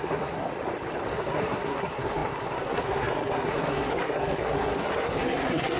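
A vehicle's engine running steadily while travelling, with wind blowing across the microphone.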